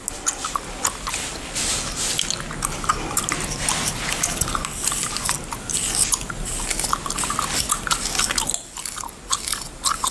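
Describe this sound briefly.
Bubblegum chewed and cracked close to the microphone.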